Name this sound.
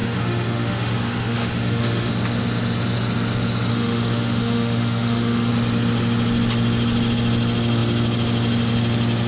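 truck engine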